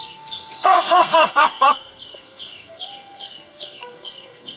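A loud burst of cackling laughter about a second in, five quick pulses that rise and fall in pitch, lasting about a second. Under it runs a faint, regular series of high chirps with soft stepping tones.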